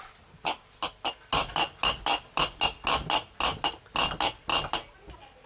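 Petrol sloshing inside a refrigerator compressor shell as it is rocked back and forth, about four sloshes a second, stopping about four and a half seconds in. The petrol is being shaken through the compressor to flush out its dirty, blackened oil.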